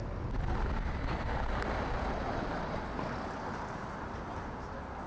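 Street traffic with a motor vehicle passing close, its engine rumble and tyre noise swelling about half a second in and easing off after about three seconds.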